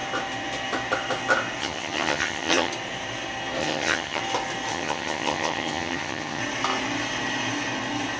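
KitchenAid Classic stand mixer running steadily, its motor humming as it beats cake batter. A few sharp clicks and knocks come over the hum in the first half.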